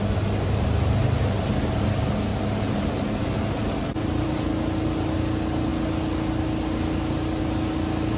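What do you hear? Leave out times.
Wake boat under way: its inboard engine drones beneath the loud rush of the churning wake.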